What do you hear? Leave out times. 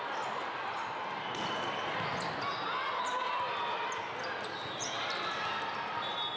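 Echoing hall full of volleyball play: many overlapping voices chattering and calling out, with sharp thuds of balls being hit and bouncing on the courts.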